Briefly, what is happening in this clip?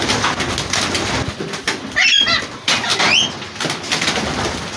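Alexandrine parakeets in an aviary, calling in short, scattered screeches.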